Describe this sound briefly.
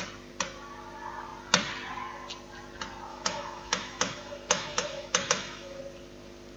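Stylus tapping and scratching on a writing tablet as words are handwritten.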